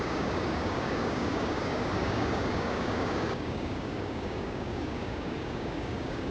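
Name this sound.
river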